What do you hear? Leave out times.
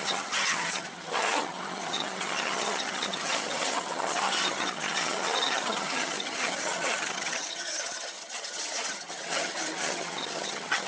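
Metre-gauge freight train of loaded grain wagons rolling past close by: steel wheels clicking and clanking over the rail joints, with many sharp metallic clinks.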